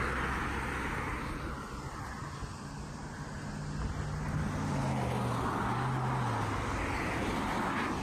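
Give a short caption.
Cars and a pickup truck passing close by on a road bridge. Their tyre and engine noise swells and fades several times over a steady low rumble.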